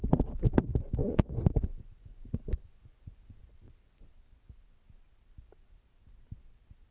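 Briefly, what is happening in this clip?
Underwater sound through a waterproof camera housing: a muffled low rumble with dense clicking and knocking from water and handling against the housing.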